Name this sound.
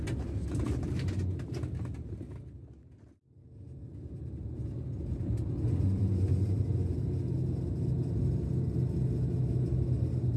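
bus engine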